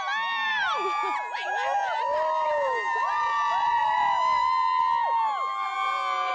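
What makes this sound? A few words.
crowd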